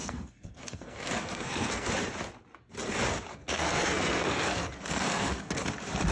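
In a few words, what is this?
packing paper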